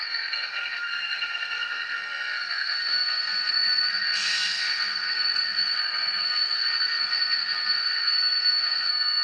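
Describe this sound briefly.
Factory-installed ESU LokSound decoder in an Atlas N scale GP30 playing simulated EMD diesel engine sound through its tiny speaker.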